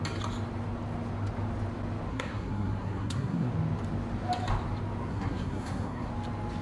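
Cutlery clinking and scraping on a plate of curry rice while eating: a handful of scattered light clicks over a steady low hum.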